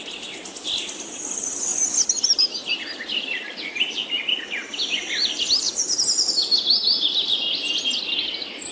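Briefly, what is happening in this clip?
Small birds chirping and singing, many quick high twittering calls overlapping with no break.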